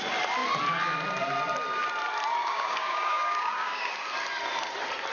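A hall full of schoolchildren cheering and shouting, with high voices rising and falling and some long held yells, over clapping.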